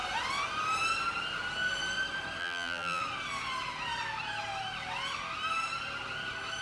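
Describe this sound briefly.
Police van sirens.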